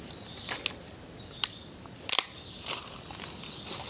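Insects trilling in a steady high-pitched drone, with several sharp clicks scattered through it, the loudest about halfway through.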